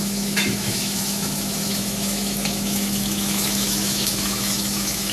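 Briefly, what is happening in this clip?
Pieces of rohu (rui) fish sizzling as they fry in oil in a stainless steel pan.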